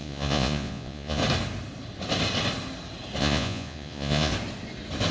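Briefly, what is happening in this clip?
Double-stack intermodal container train rolling past loudly.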